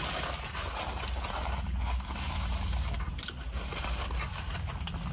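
Paper wrapper around a wrap crinkling and rustling as it is handled, with a few sharp crackles and a louder one near the end.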